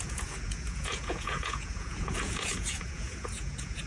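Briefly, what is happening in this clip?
Small, sharp paper snips cutting around a piece of thin cardstock: faint, scattered snips and paper rustles.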